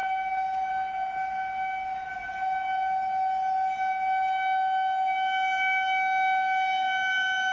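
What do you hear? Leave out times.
Indian Railways electric locomotive sounding one long, steady horn as it approaches and passes at speed.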